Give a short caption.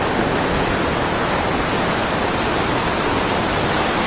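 Steady rush of small breaking surf waves and foamy wash in the shallows.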